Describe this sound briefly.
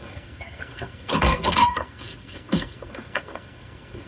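Scattered clicks and knocks of hand tools being picked up and set down on a towel-covered workbench.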